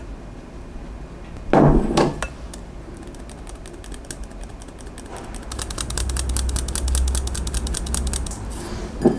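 Fine-mesh metal sieve tapped by hand to sift flour into a glass mixing bowl: a long run of rapid light taps, with a louder knock about one and a half seconds in and a few sharp clinks near the end.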